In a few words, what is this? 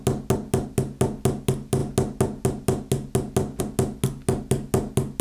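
hammer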